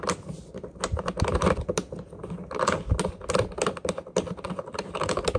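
Rapid, irregular clicking and rattling as a high-pressure hose's coupling nut is fumbled and turned onto the threaded metal water outlet of a Sun Joe SPX3000 electric pressure washer.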